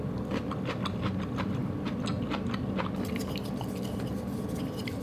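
Close-miked chewing of udon noodles: a steady wet mouth noise with many small sharp clicks and smacks. In the second half the clicks come thicker as chopsticks pick up noodles from a ceramic plate.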